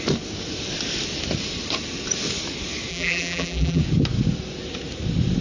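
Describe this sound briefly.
Rustling, scraping and scattered knocks of items being moved and handed down from a pickup truck's bed, with uneven low rumbling handling noise.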